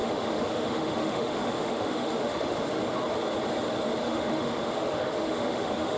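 Steady flight-deck noise inside a Boeing 737 on final approach: a constant rush of airflow and engine noise.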